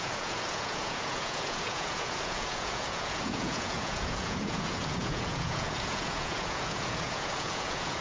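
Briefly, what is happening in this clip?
Heavy downpour: steady rain hitting the ground and a roof, with water pouring off the roof edge.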